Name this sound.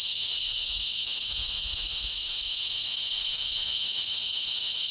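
cicada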